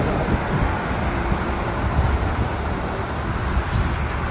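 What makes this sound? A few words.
jet engine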